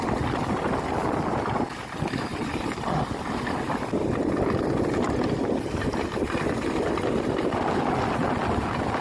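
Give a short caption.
Wind buffeting the microphone of a bike-mounted camera, mixed with the rumble of mountain-bike tyres rolling over a dirt road, swelling and easing several times.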